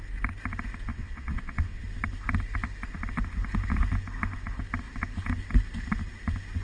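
Skis running over lumpy, crusted snow, with many quick irregular clicks and scrapes and a steady low rumble of wind on the head-mounted camera's microphone.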